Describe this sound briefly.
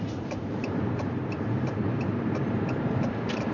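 Abarth 500e electric hatchback being driven at speed: a steady low rumble of tyre and road noise.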